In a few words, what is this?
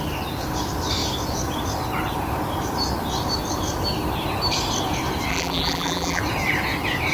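bird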